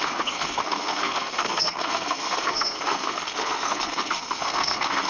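Hand-cranked all-wooden machine running: its wooden gears, chains, sprockets and linkages clatter in a dense, rapid rattle of clicks. Short high squeaks come every second or two.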